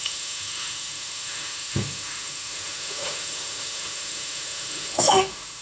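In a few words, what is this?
cough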